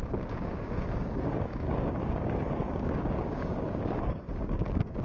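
Wind buffeting the microphone: a loud, rough, steady rumble with gusts, heaviest in the low end.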